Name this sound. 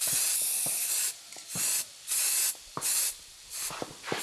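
sprayer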